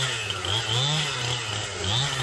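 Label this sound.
chainsaw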